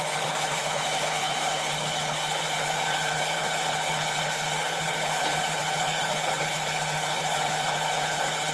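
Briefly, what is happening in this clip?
Electric tomato-milling machine running steadily, its motor and pressing screw giving a constant whine and hum as tomatoes are pushed through it.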